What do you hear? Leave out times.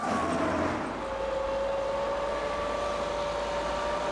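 Electric motor of the BMW C1-E concept scooter whining as it rides, its pitch rising and falling with speed, over road and street noise.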